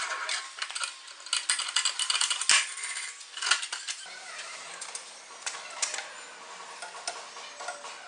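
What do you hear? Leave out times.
Hand-cranked homemade three-roller bender rolling a flat steel strip into a ring: irregular metallic clinks, rattles and scraping as the steel runs through the rollers and its loose ends clatter.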